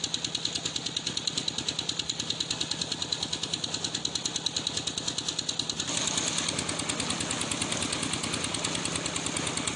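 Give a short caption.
Single-cylinder Peter diesel engine running steadily with a fast, even knock, driving a tube-well pump. Water gushes from two delivery pipes into a brick channel.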